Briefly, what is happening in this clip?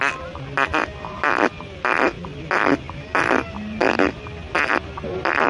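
A bird calling over and over.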